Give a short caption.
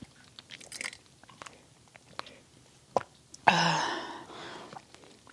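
Close-miked mouth sounds of a person sipping a drink through a straw: soft sucking, swallowing and small wet clicks.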